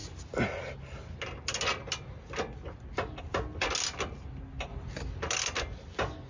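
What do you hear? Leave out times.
Scattered metallic clicks and knocks of a socket ratchet and wrench tightening the bolts and self-locking nuts on a steel bolt-on panhard bar bracket, a few strokes at a time with pauses between.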